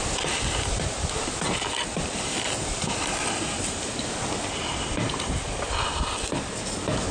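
Hatchet striking a thin stick to split it into kindling: a series of sharp, irregular wooden knocks, about a dozen strikes, the hardest ones in the second half.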